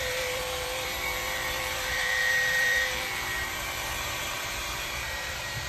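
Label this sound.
hair clipper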